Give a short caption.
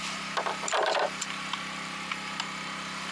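Metal saw chain clicking and rattling as a new chain is fitted by hand onto the bar of a Husqvarna chainsaw.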